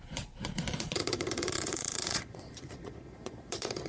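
A metal ruler scratching along the fold lines of a card piece, scoring it for folding: a rasping scrape of about two seconds, a short lull, then a second scrape starting near the end.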